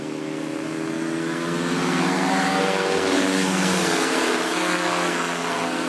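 Paramotor engine and propeller droning as it flies past, growing louder towards the middle and easing off after, its pitch bending as it passes.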